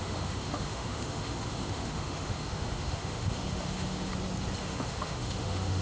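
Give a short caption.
Soft trickling and splashing of pool water as juvenile mallards dabble in it, over a low steady hum that swells a couple of times. There are a few small clicks.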